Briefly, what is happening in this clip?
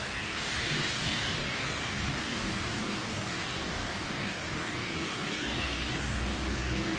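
Steady rain falling on wet bark mulch and plants, a constant hiss with scattered drop ticks.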